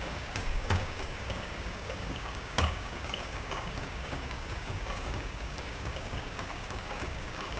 Berlin Bürknerstr., backyard window - night rain
rain at night, world listening day